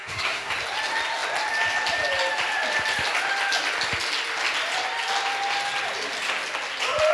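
An audience applauding, starting suddenly just after the start, with a few voices calling out over the clapping. The applause grows louder near the end.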